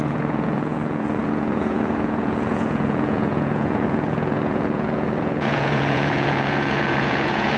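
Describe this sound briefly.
Steady engine drone with a low, even hum.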